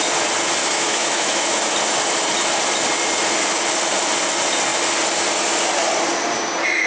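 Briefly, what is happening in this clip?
Takisawa TMM-250 CNC lathe running: a steady hissing whir with several fixed whining tones from the spinning spindle and drives.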